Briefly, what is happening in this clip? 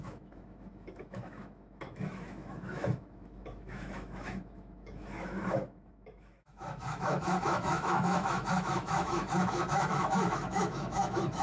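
Hand tools shaving and cutting wood: scattered scraping strokes.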